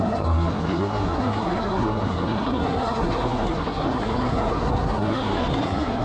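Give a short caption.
Electric scooter ridden at speed: wind rushing over the action camera's microphone, with the VSETT 11+'s dual hub motors whining and the whine gliding up and down in pitch as the speed changes.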